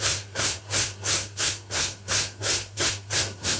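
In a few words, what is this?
spray bottle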